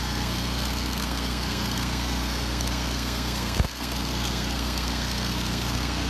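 Stick welding arc from a 3/32-inch 6013 rod hissing and crackling over the steady running of a Lincoln Ranger 225 engine-driven welder. A single sharp knock about three and a half seconds in.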